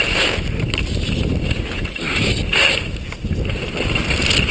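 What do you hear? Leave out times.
Skis sliding and scraping over packed snow at speed, with wind buffeting the camera's microphone.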